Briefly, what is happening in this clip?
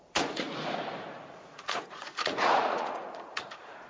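6.5mm Carcano M38 short rifle firing cast-bullet loads.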